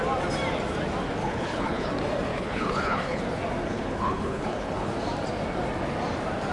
Barcelona, SPAIN
Plaça de Reial
REC: Sony PCM-D100 ORTF
9 August 2018, 14:35